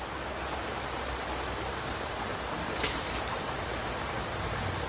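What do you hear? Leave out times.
Steady rush of a flowing river.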